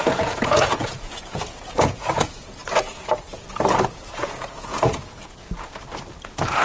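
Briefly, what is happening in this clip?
Old wooden planks knocking and scraping against each other as they are lifted one at a time off a pile and gathered into an armful.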